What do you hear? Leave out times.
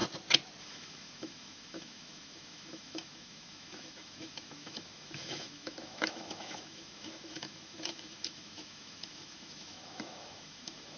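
Scattered small clicks and scrapes of metal tweezers and fingers working at a CD player's plastic tray and loading mechanism, fitting a rubber drive belt.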